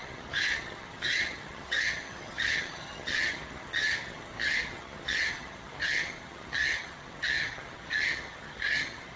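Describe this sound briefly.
Keel-billed toucan calling.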